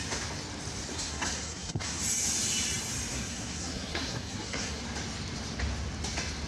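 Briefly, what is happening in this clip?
Freight train of hopper and gondola wagons rolling past, the wheels clacking steadily over the rail joints.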